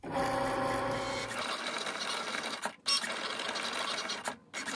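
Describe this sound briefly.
Cricut Maker cutting machine running an engraving tip over a dampened leather coaster.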